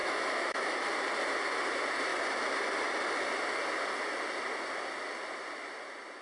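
A steady, even hiss, like rushing water or static, that fades out over the last two seconds.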